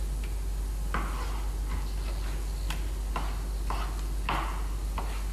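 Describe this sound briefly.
Chef's knife cutting raw chicken breast on a plastic chopping board: irregular knocks of the blade striking the board, about seven of them, over a steady low hum.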